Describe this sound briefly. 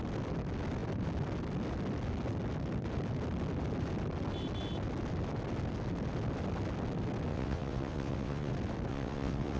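Steady rush of wind over the microphone mixed with the running and road noise of a Yamaha motorcycle being ridden at a constant pace.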